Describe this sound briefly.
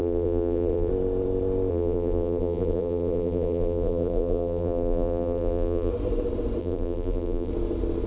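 BMW S1000XR's inline-four engine pulling gently in a low gear.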